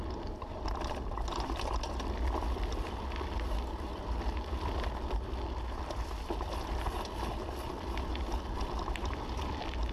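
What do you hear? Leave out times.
Mountain bike riding over a gravel forest track, heard from a camera mounted on the handlebars: steady tyre noise on gravel with small rattles and clicks from the bike, under a heavy low rumble of wind on the microphone.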